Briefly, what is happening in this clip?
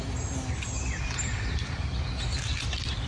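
Outdoor ambience: faint, scattered bird chirps over a steady low rumble.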